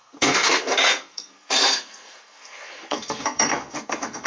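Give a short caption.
Metal tools clinking and scraping: a steel stem socket knocking against the brass stem of an old, leaking tub/shower valve as it is fitted over it, in irregular clinks.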